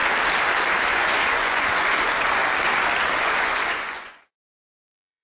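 Audience applauding steadily, fading out about four seconds in.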